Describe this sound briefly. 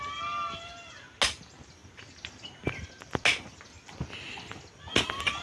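Several sharp knocks at uneven spacing.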